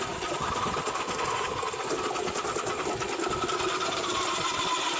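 Electric food processor with a shredding attachment running steadily under load as it grates potatoes, its motor giving a continuous whine with the rasp of the shredding disc.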